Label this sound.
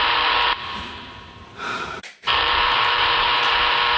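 doorbell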